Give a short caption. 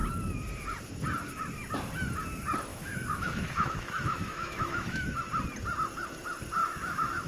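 A flock of birds calling, many short repeated calls overlapping without a break.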